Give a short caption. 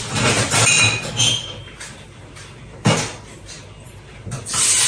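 Kitchen handling sounds.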